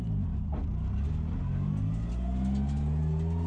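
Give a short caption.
Nissan SR20DET turbocharged four-cylinder heard from inside the car's stripped cabin under acceleration, the revs climbing and dropping several times.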